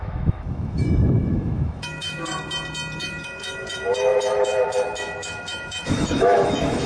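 The end of a steam locomotive's whistle. Then a level-crossing warning bell rings at about four strokes a second, while a train horn sounds for about two seconds over it. Near the end there is a rush of noise with another short horn blast.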